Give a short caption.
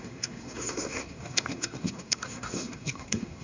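Close-up chewing and lip-smacking of a person eating rice by hand, with many irregular wet mouth clicks.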